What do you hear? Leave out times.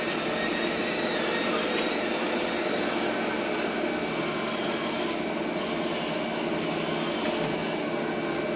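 A wheel loader's engine running steadily.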